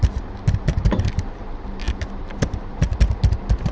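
Computer keyboard typing: an uneven run of short key clicks, several a second.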